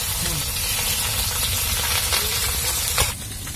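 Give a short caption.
Shol (snakehead) fish steaks sizzling as they fry in hot oil in an iron wok, with the metal spatula scraping the pan now and then. Chickens cluck in short repeated notes.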